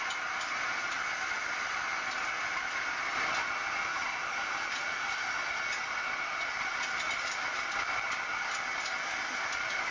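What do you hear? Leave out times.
Hegenscheid 105 underfloor wheelset lathe running, its tool turning a railway wheel.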